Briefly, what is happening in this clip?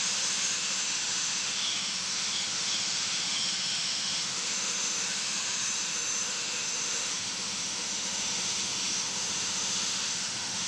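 Handheld corded electric power tool whining steadily as it cuts the valve seats of an aluminium cylinder head. Its pitch sags and recovers several times as the cutter bites.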